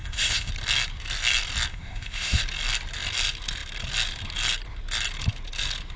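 Big-game trolling reel being cranked by hand to wind in line, its gears and ratchet clicking in a repeating pattern of roughly two bursts a second as the handle turns, with a few dull knocks.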